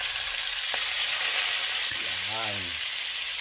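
Pieces of salted eel frying in hot oil in a wok: a steady sizzling hiss that grows a little louder about half a second in as more pieces go into the oil. This is a light pre-fry.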